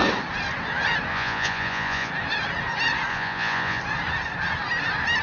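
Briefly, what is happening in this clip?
Many snow geese calling at once from a large flock, a dense, steady chorus of overlapping honks.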